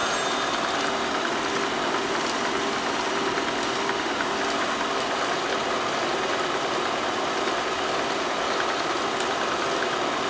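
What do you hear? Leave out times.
Steady, unchanging mechanical hum and hiss with no distinct events. It does not come from the filmed scene, which is silent footage.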